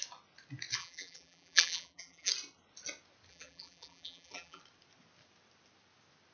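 Trading cards being handled and flipped through by hand: a run of irregular light clicks and scrapes, the loudest about two seconds in, dying away after about five seconds.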